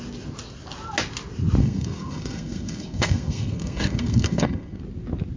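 Split firewood burning in a firebrick wood-fired oven, crackling with a few sharp, irregular pops over a low steady background.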